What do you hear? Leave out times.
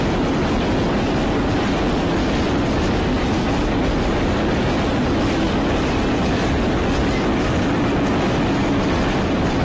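Empty covered steel wagons of a freight train rolling past at speed, wheels clattering and clicking over the rail joints.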